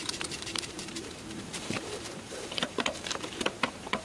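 Shimano Hollowtech II bottom bracket cup being threaded into the frame's shell and then engaged with the notched cup tool: a handful of sharp metal clicks in the second half, over a faint low hum early on.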